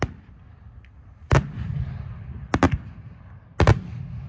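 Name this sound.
fireworks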